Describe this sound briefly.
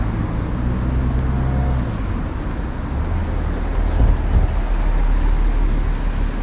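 Road traffic ambience: a few cars passing on the road, each swelling and fading, over a steady low rumble of wind on the microphone.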